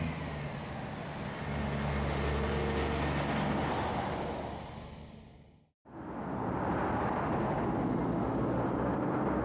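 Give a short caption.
Heavy diesel truck approaching on the highway.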